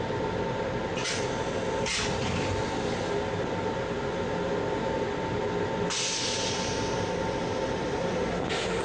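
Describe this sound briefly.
Steady hum of an M7 railcar heard inside its small restroom, broken by about eight short hisses.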